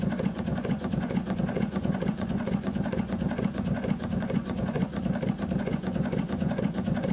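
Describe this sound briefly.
Scratch-built twin-cylinder model paddle-steamer engine running steadily on compressed air, a fast, even beat of air exhaust and clatter from its moving parts. Bob weights on the crankshaft stand in for the paddle wheels and give it a load to turn against so it runs smoothly.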